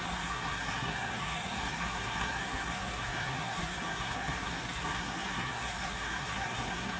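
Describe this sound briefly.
Goodman gas pack furnace unit running steadily after start-up, a constant motor hum with a few steady tones above it.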